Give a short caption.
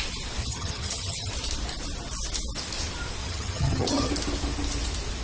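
Light patter and scattered soft clicks of fresh vegetable leaves being handled during slicing and washing.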